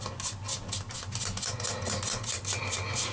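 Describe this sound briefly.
A hot water tap runs into a sink in three spells, each starting and stopping abruptly, as the razor is rinsed. In the quieter stretches between, a Gillette ProGlide Shield five-blade razor scrapes across scalp stubble in short, quick, repeated strokes.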